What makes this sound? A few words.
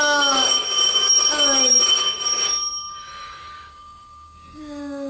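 ringing bell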